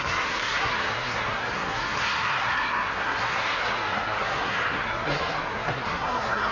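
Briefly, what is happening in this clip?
Ice hockey game in play.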